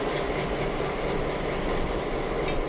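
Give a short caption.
Diesel switcher locomotive moving a train slowly.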